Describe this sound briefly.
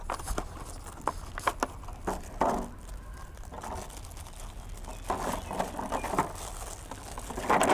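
Clear plastic wrapping crinkling and rustling in the hand, with scattered light clicks of the plastic tray, as a hair trimmer is unwrapped.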